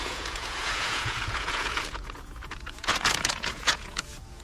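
Fishing pellets poured from a packet into a plastic bowl: a dense rushing rattle for about two seconds, then scattered clicks and rustles as the pouring stops.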